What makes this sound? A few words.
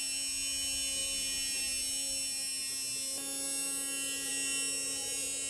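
RC tractor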